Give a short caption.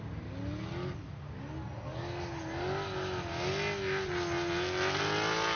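Drift cars' engines revving up and down hard as the cars slide through corners, with tyres squealing.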